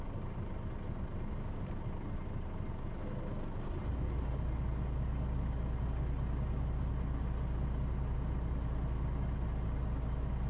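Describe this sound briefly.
2002 Mitsubishi Fuso Aerostar KL-MP35JM city bus running, heard from on board.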